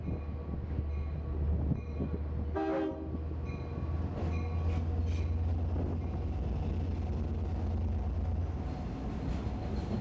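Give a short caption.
Long Island Rail Road train moving along the platform.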